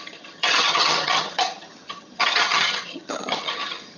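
Hard plastic shape-sorter ball and its plastic shapes clattering and rattling as a toddler turns the ball and pushes a shape against it, in three short bouts.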